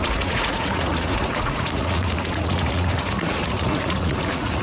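Mala stir-fry of noodles, cabbage and meat sizzling and crackling in a wok over a gas flame, with a metal spatula stirring and scraping through it. The crackle is a steady patter of fine rapid pops.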